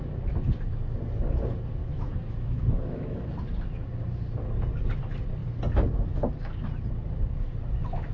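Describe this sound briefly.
Wind rumbling on the microphone aboard a small open boat, with scattered knocks from the crab-pot rope being hauled in by hand over the gunwale.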